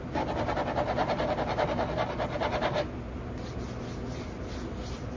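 Rapid, even clicking of a kitchen utensil worked in a bowl, about ten strokes a second for about two and a half seconds, then a few scattered light clicks.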